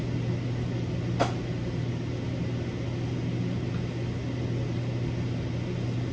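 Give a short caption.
Steady low mechanical hum in a small room.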